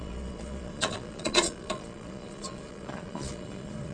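A handful of sharp, irregularly spaced clicks and light knocks, the loudest cluster about one and a half seconds in, over a low steady hum.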